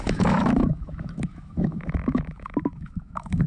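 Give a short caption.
Muffled underwater rumble and gurgling of water moving around a camera held below the surface.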